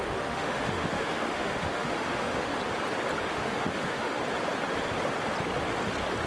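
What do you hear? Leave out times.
Shallow rocky mountain stream rushing over rocks and small rapids, a steady full rush of water. Wind buffets the microphone now and then, adding a gusty low rumble underneath.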